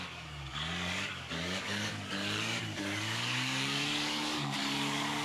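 Off-road SUV engine revving hard through deep mud, the revs dipping and rising several times, held high in the middle and dropping near the end, with a rough hiss of tyres churning the mud.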